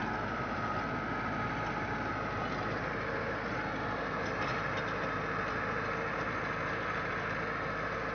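Massey Ferguson 385 tractor's four-cylinder diesel engine running steadily under load while driving a PTO rotavator that churns the soil, an even drone with a steady high whine on top.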